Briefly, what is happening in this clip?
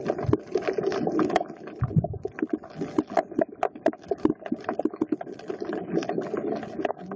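Underwater ambience over a coral reef, recorded underwater: a dense, irregular crackle of sharp clicks over a steady low hum.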